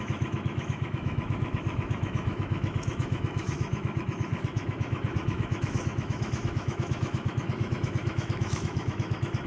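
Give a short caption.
Engine of a motorized outrigger boat (banca) running at speed.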